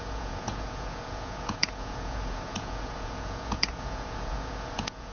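Computer mouse button clicking roughly once a second, some clicks coming in quick pairs, as files are picked up and dropped by dragging. Faint steady hum underneath.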